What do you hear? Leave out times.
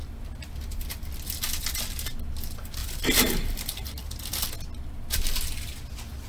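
Foil wrapper of a Panini Select basketball card pack being torn open and crinkled by hand, in several short rustling bursts.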